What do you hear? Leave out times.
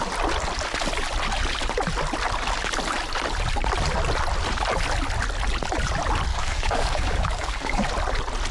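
Rushing river water: a steady wash of noise dotted with many small splashes throughout.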